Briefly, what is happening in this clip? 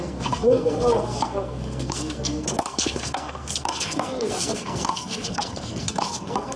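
Rubber handball being slapped by hand and smacking off a concrete wall in a one-wall handball rally: a string of sharp, irregular smacks.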